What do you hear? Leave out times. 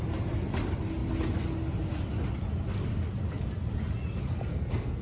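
Vintage New York subway cars running past on an elevated steel track: a steady rumble of wheels with a rapid run of rail-joint clicks, and a faint wheel squeal a couple of times.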